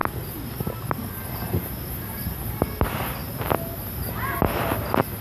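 Crickets trilling steadily in the night, with sharp knocks and clicks at irregular intervals as cattle shift their hooves and graze close by.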